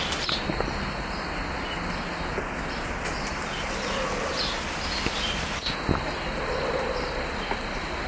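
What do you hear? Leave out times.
Steady rain falling on garden shrubs and trees, an even hiss. Over it come repeated short high chirps, and a high, steady buzz that starts and stops several times.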